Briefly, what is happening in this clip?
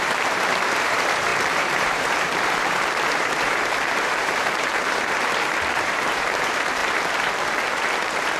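Audience applauding after an opera singer's number.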